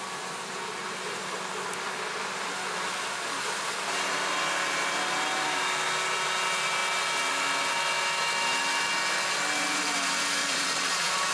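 Claas Jaguar 970 forage harvester, with its V12 diesel, running under load as it chops maize: a loud, steady drone with a high whine from the chopping and blowing, its pitch rising and falling slightly several times. It gets louder about three and a half seconds in.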